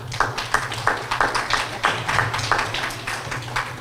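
A small audience applauding with many separate hand claps, thinning out and fading near the end.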